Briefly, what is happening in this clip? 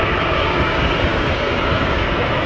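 Airbus A319 jet engines running steadily as the airliner taxis along the runway, a constant roar with no rise in thrust.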